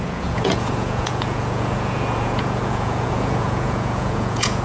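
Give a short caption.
A few sharp clicks from fingers handling the iPhone 5.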